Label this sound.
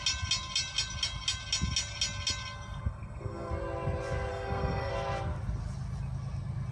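crossing bell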